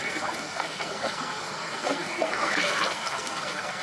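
Light splashing and lapping of water as several macaques swim through a muddy pool, with a slightly louder stretch about three seconds in.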